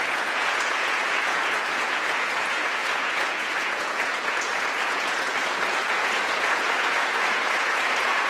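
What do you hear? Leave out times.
Large theatre audience applauding steadily.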